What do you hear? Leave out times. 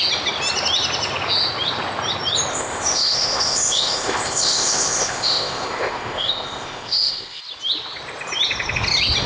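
Songbirds singing.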